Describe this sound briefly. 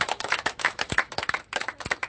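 A small group of people clapping their hands, many fast, overlapping claps.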